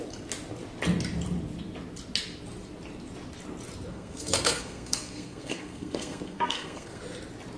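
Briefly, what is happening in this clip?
Two people eating chicken curry by hand from brass plates: scattered, irregular light clicks and clinks of fingers and food against the metal plates, with wet mouth sounds of eating.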